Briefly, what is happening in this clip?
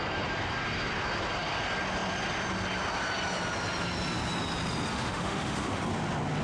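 Twin-engined jet airliner flying low.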